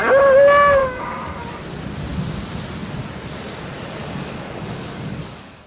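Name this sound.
thunderstorm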